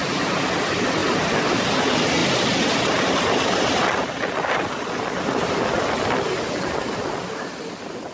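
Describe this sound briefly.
EP09 electric locomotive running light past at close range: a loud, steady rush of running noise, with wind on the microphone.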